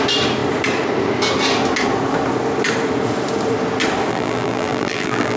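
Metal spatula scraping and knocking against a giant metal wok during stir-frying of a heaped load of cabbage and greens. About seven sharp clanks come at irregular intervals over a steady hum.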